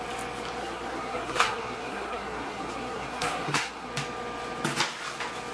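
Kitchen knife cutting through a raw potato onto a plastic cutting board: a handful of sharp, irregular knocks, over a steady background hum.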